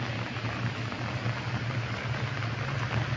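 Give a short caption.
Waterfall and rain runoff rushing steadily, over a low steady hum.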